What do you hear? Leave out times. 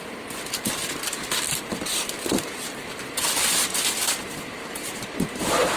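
Items being put away in a wooden cupboard: light knocks as a bottle and containers are set on the shelf and plastic snack packets crinkle.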